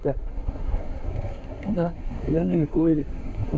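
Motorcycle engine running at riding speed under a steady low wind rumble on the microphone. About two seconds in, a voice hums a wavering tune over it without words.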